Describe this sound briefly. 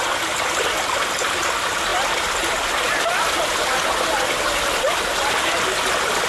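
Waterfall pouring onto rocks: a steady, even rush of falling water.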